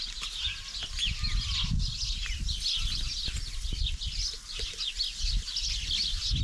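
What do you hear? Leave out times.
Many small birds chirping continuously in quick, short calls over a low, uneven rumble.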